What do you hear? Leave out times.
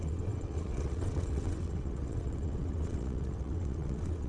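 Cockpit noise of a Boeing 737-500 accelerating down the runway on its takeoff roll: the CFM56-3 turbofans at takeoff thrust and the undercarriage on the runway give a loud, steady, deep rumble.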